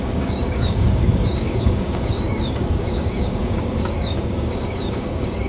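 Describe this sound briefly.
Outdoor rural ambience: a bird calling over and over in short hooked chirps.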